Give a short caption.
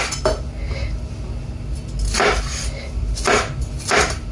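Large kitchen knife chopping red bell pepper on a wooden chopping board: about ten sharp, irregularly spaced knocks of the blade hitting the board.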